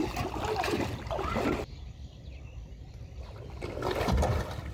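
Shallow muddy water splashing and sloshing as a child wades through it and swings a large aluminium pot in and out of the water, with one loud, heavy splash about four seconds in.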